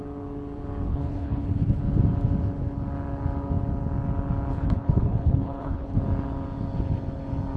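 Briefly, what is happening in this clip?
A steady engine drone that holds nearly throughout.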